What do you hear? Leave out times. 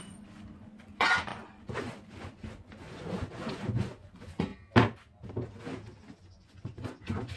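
A wooden board being handled on a wooden table-saw top: scattered sharp knocks and clatters as it is set down and bumped, with a short scrape as it slides.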